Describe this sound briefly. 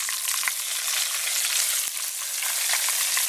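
Flour-breaded frog legs frying in hot vegetable oil in a cast-iron skillet.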